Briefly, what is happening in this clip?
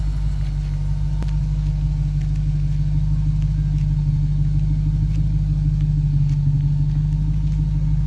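Lexus SC430's 4.3-litre V8 idling steadily, a low even hum that holds its pitch with no revving.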